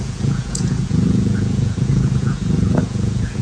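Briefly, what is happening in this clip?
Domestic cat purring steadily, close and low, in an even rhythmic rumble as it kneads, with a few faint clicks scattered through.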